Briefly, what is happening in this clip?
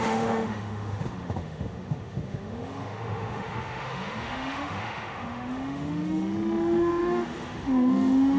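BMW E36 saloon's engine revving hard and dropping back over and over through gear changes and lifts, with several bursts of tyre squeal as the car slides through corners.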